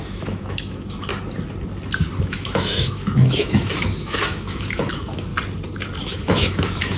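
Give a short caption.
Close-up eating sounds: chewing rice and curry.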